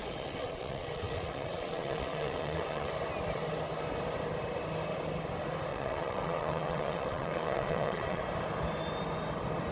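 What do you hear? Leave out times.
Jet engines of an Airbus A320-family airliner at low taxi thrust.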